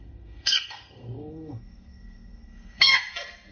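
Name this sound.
frog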